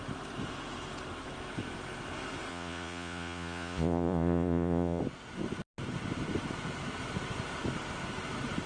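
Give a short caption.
BMW 2002's four-cylinder engine at fast idle while warming up after a cold start, heard from inside the cabin, with the air-conditioner blower fan running.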